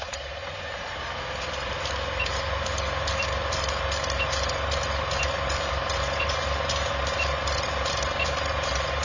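Steady rain falling, with scattered drips tapping, over the low, even throb of an idling engine.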